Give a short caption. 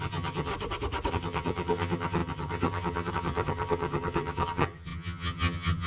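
Paper towel rubbed quickly back and forth over the J3 port edge connector of an EEC-IV engine computer's circuit board, wiping off the factory grease.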